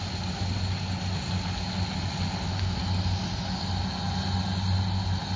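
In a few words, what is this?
combine harvester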